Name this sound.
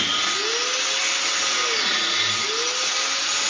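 angle grinder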